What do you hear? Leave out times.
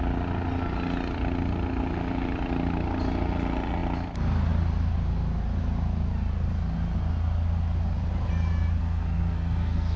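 Bell 407 helicopter approaching to land: a steady drone from its turbine and rotor.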